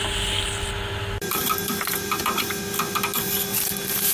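Crushed malt pouring from a jug into the mash basket with a steady hiss. The hiss cuts off abruptly about one and a half seconds in, and a run of quick, irregular light clicks and taps follows.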